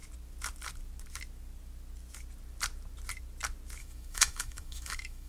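A 3x3 speed cube turned by hand through a quick run of face turns, its plastic layers giving a string of about a dozen faint, sharp clicks at an uneven pace.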